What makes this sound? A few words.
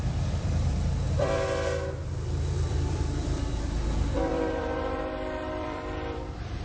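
train horn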